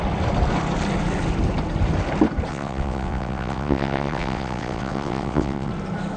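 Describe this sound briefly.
Boat engine running under way, with wind buffeting the microphone and water washing past the hull; a few sharp knocks stand out over it.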